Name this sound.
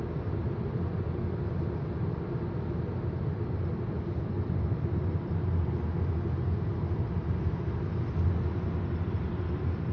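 vehicle interior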